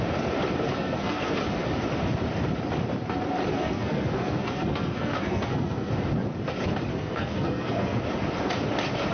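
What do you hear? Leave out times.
Steam-hauled passenger train on the move, heard from an open carriage window: wheels clicking over the rail joints over a steady rumble of the coaches running on the track.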